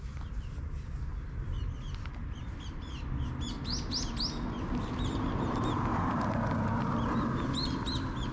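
Small birds chirping over and over, short quick calls, loudest about three and a half seconds in. A rushing noise swells and fades about five and a half to six and a half seconds in.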